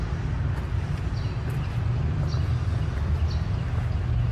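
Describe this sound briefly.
Outdoor city ambience: a steady low rumble.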